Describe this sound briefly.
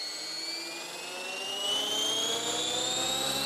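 Align T-Rex 550E electric RC helicopter's Align 600MX brushless motor and rotor head spooling up from rest.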